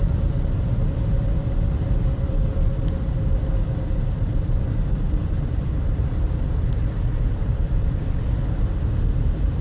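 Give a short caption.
Steady low rumble of a car driving at road speed, heard from inside the cabin: engine and tyre noise with a faint steady hum.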